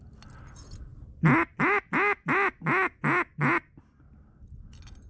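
Hunter's duck call blown in a quick string of seven loud, even quacks, close by, starting about one and a half seconds in and ending about three and a half seconds in.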